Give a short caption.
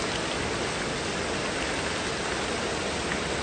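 Heavy rain falling steadily on foliage and wet hard surfaces, with runoff pouring off a roof edge, an even, unbroken wash of noise.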